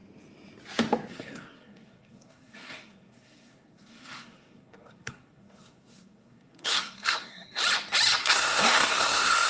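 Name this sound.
impact driver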